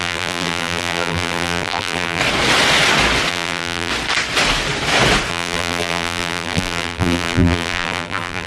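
Plastic packaging and a cardboard box rustling and crinkling in irregular bursts as items are handled and unpacked, with a few sharp snaps among them.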